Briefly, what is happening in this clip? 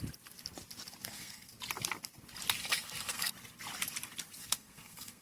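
Shallow muddy water splashing and sloshing irregularly as hands grope through it for fish, with scattered small clicks.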